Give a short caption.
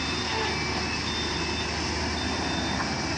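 Diesel engines of two backhoe loaders running steadily as they dig and load a dump truck, with a reversing alarm beeping over and over.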